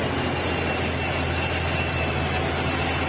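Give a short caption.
Steady drone of heavy diesel engines under load: an eight-wheeled articulated tractor towing a truck through deep mud, with the truck's engine close by. A thin, high, steady whine runs through it.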